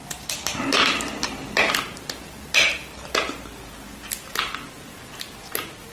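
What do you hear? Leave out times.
Hands handling and opening a small paperboard box: scattered faint clicks and taps with short scraping rustles of the cardboard flap.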